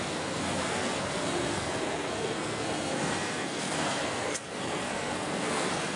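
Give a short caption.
CSX autorack freight train rolling past: a loud, steady noise of steel wheels running on the rails as the cars go by.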